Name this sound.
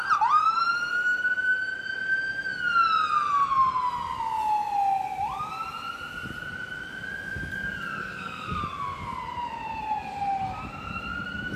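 siren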